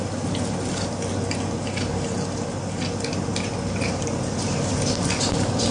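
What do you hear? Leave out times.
Cats nibbling and chewing grass: faint scattered crunching and clicking over a steady low hum, with three sharp taps along the way.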